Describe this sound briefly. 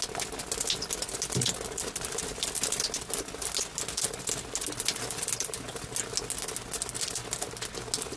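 Metal spoon beating eggs in a ceramic plate: quick, irregular clicks of the spoon against the plate.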